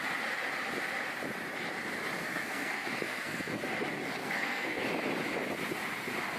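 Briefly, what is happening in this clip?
Edges sliding and scraping over hard-packed, icy snow on a fast descent.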